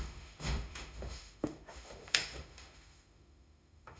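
Metal hand tools knocking and scraping against the greasy cast-iron parts of a Bridgeport milling machine as it is taken apart. There is a handful of short clunks and scrapes, the sharpest about two seconds in, and then only a faint tick.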